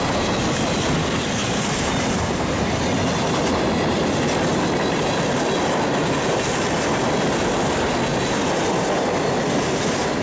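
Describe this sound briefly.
Freight cars of a passing train rolling by close at hand: a steady, loud rumble and rattle of steel wheels on the rails.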